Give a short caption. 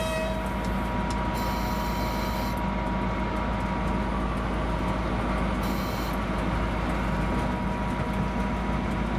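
Cab of a TEP60 diesel passenger locomotive under way.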